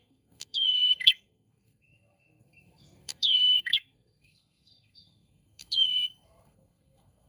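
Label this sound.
songbird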